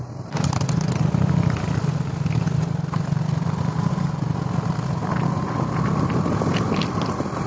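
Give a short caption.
Royal Enfield motorcycle engine running at road speed on a dirt and gravel track, with wind and tyre noise.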